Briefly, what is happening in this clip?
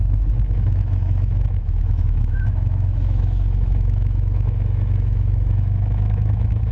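Go-kart engine heard from the kart itself, running hard as it laps the track. The engine note drops and picks up again a couple of times, as it would when the driver eases off for corners and accelerates out.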